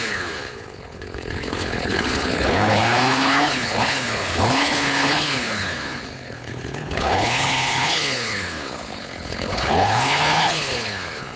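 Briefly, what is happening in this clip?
Husqvarna two-stroke chainsaw cutting through thin dead pine logs one after another.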